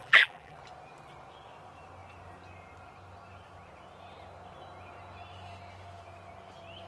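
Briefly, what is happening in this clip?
A turkey yelping.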